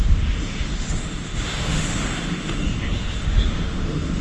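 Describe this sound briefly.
Small birds chirping and calling in short notes and quick sliding whistles, over a low, uneven rumble of wind noise.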